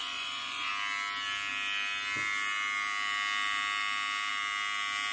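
Battery-powered Remington B3 hair trimmer running with a steady buzz while it cuts forearm hair.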